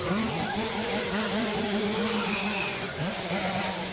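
Chainsaw engine running loud and being revved: the pitch climbs at the start, holds, drops back near the end and climbs again.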